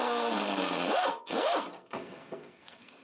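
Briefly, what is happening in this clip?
Pneumatic air drill drilling the head off an aluminium blind (Avex) rivet: a steady whine that sinks slightly in pitch as the bit cuts.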